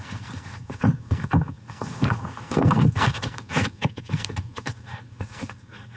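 Crocs foam clogs stepping, scuffing and knocking on a carpeted floor as feet change from one pair into another. Louder thumps come about a second in, and the loudest cluster about two and a half seconds in.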